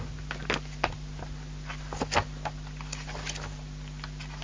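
Paper pages of an instruction booklet being handled and turned: a scatter of short rustles and flicks, over a steady low hum.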